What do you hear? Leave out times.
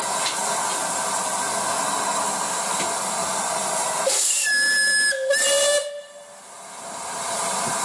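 Rebuilt Bulleid Battle of Britain class Pacific steam locomotive 34059 moving slowly past, its steam hissing steadily.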